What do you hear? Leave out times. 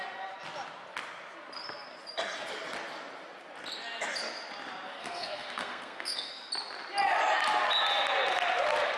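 Indoor basketball game in an echoing gym: the ball bouncing on the hardwood court, sneakers squeaking, and indistinct shouts from players and spectators.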